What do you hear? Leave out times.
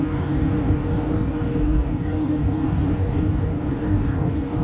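Steady cabin noise inside an Airbus A220-300 by a window seat. A constant low rumble carries two steady humming tones and does not change.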